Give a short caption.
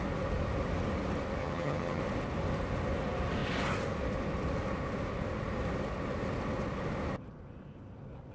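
Steady wind rush and low rumble buffeting the microphone, with a faint steady hum underneath.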